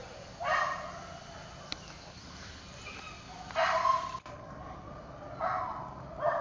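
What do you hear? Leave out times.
A pack of leashed boar-hunting dogs calling out excitedly.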